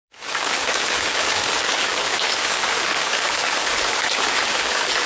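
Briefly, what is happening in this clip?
Steady rain falling on a tent, a dense hiss flecked with individual drop hits.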